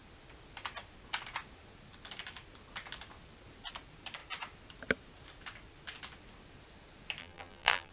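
Computer keyboard typing: a dozen or so irregular keystroke clicks, the sharpest about five seconds in, as a web address is typed.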